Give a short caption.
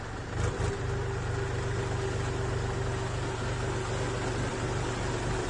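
Farm tractor's diesel engine running as the tractor drives along a rough dirt track.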